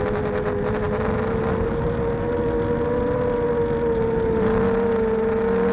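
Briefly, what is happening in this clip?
Four RCX H1806 2400kv brushless motors of a 250-size FPV quadcopter spinning Gemfan 5x3 propellers in flight, recorded by the camera on its frame: a steady buzzing whine that dips and rises briefly with throttle changes several times.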